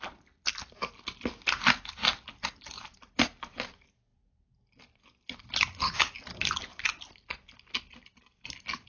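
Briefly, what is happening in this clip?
Close-miked biting and chewing of a sauced roasted chicken drumstick, with repeated wet, sticky mouth sounds as meat and skin are torn off and chewed.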